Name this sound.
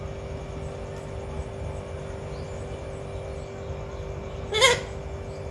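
parakeet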